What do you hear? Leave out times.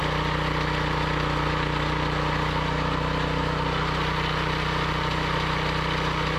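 Motor-driven meat grinder running steadily as meat is fed through it, its motor giving a constant low hum.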